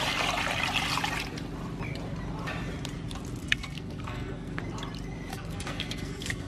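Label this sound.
water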